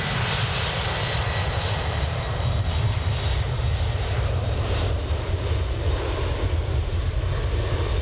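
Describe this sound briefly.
Boeing 767 freighter's turbofan engines spooling up for takeoff.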